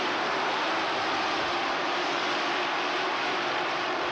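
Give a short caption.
A field of race trucks' engines running together around the oval, a steady, dense engine noise that holds level throughout.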